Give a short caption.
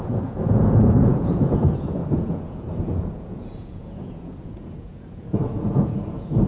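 Thunder rumbling over rain.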